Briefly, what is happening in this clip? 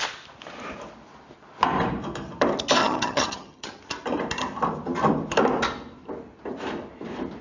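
Thin 1 mm sheet steel being bent by hand around a truck cab corner, rubbing and scraping against the cab, with scattered clicks.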